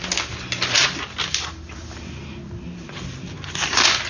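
Pages of a Bible being turned by hand: several short papery swishes, the loudest near the end.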